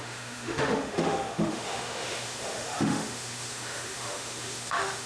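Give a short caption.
A metal spoon scraping and clinking in a non-stick frying pan and on a baking tray as filling is scooped out and spread onto pastry, with several sharp knocks at irregular intervals.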